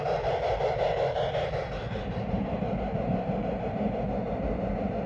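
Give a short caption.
Small-scale two-truck Shay logging train running on garden-railway track, heard from a camera riding on its cars: a steady rolling and drive noise of wheels on rail.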